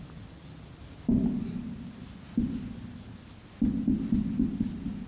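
Marker pen writing on a whiteboard: a series of short strokes, several of them in quick succession about three and a half to four and a half seconds in.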